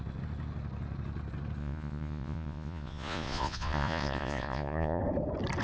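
A boat motor idling with a steady low hum; about three seconds in, a loud splash as a scuba diver drops into the water, followed by rushing, bubbling underwater noise.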